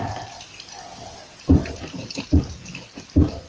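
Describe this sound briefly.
Glue-stick slime being squeezed and kneaded in the hands: a handful of short, wet squelching pops, about five in all.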